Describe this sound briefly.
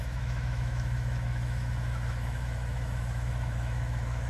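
Heavy construction-machine diesel engine running steadily at a low, even pitch.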